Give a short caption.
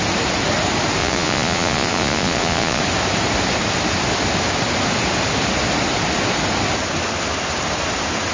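Waterfall pouring over rock ledges, heard up close as a steady rush of falling water.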